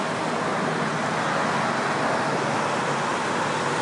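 Steady, even background noise: a constant hiss with a faint low hum and no distinct events.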